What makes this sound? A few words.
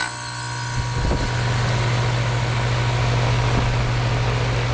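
heat pump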